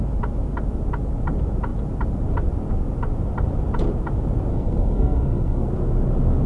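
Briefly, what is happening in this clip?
Cab interior sound of a Mercedes-Benz Actros 1848 truck cruising on the motorway: its straight-six diesel and the tyres give a steady low rumble.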